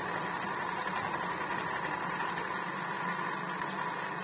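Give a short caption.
Vertical milling machine running.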